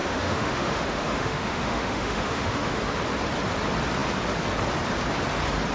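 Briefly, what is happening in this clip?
River water rushing over a low weir and between rocks, a steady loud rush of white water.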